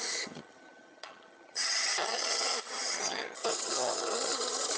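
Pulse MIG welding arc on 6 mm aluminium with 1.2 mm wire: a loud crackling hiss that starts about two seconds in, breaks off briefly twice and picks up again, with sharp pops as it restarts. A wavering buzz comes through under it near the end.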